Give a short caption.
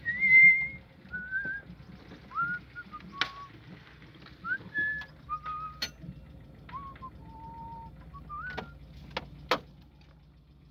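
A person whistling a tune in short separate notes, some sliding up, over the steady low rumble of a car driving on a dirt road, heard from inside the cabin. Occasional sharp clicks and knocks come through.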